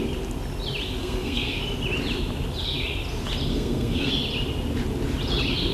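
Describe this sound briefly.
Many small songbirds singing and chirping at once in a chorus, over a steady low rumble.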